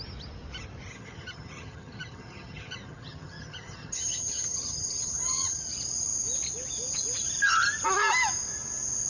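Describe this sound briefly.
Southern screamer calling.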